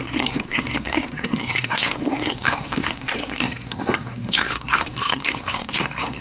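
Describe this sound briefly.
Close-miked eating of galbi-sauce-glazed roast chicken.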